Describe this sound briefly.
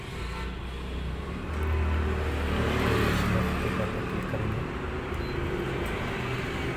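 Canon imageRUNNER ADVANCE 4245 copier whirring as it starts up after being switched on.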